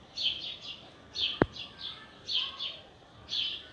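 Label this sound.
chirping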